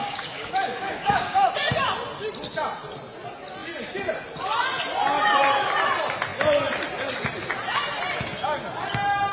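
Basketball bouncing on a hardwood court, with repeated short sneaker squeaks and players calling out.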